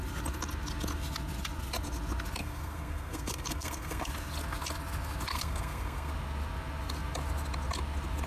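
Scattered small clicks and rattles of a plastic wiring connector and its harness being tugged and worked on a blower motor resistor, the connector refusing to come off; the mechanic suspects burnt terminals. A steady low hum runs underneath.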